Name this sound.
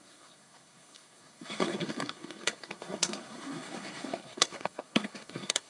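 dogs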